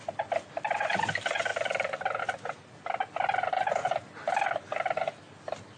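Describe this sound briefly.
Least weasel calling.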